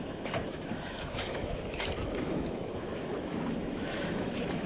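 Steady wind rushing over the microphone and water moving around a small boat, with a few light knocks about half a second, two seconds and four seconds in.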